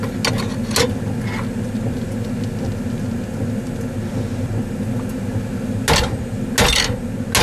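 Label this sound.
utensils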